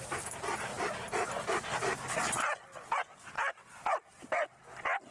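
Dogs at play: a busy stretch of short yips and play noises, then, about halfway through, a run of loud barks at roughly two a second.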